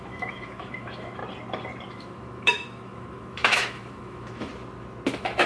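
Plastic spoon stirring liquid in a glass bowl, then a few sharp clicks and knocks, about two and a half seconds in and twice near the end, as kitchen utensils and a plastic storage container are handled.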